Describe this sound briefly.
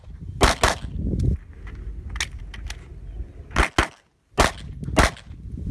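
Pistol shots fired in quick pairs, about eleven shots in all.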